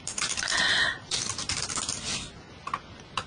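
Computer keyboard typing: a quick run of keystrokes for about two and a half seconds, then two or three single key presses.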